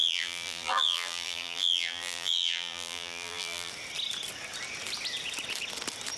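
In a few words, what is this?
bird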